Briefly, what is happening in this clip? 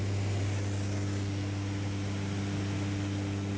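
Steady drone of a propeller aircraft's engine heard from inside the cabin: a low hum with a rush of air over it, dipping briefly a few times.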